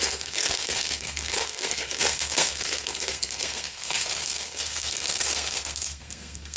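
Clear plastic packaging of a diamond-painting kit crinkling as it is handled, a dense, irregular crackle that thins out near the end.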